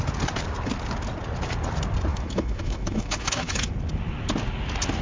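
Irregular light clicks and taps of wiring and braided wire loom being handled and fitted, over a low background rumble.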